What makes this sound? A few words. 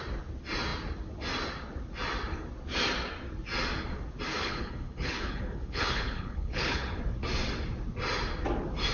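breathing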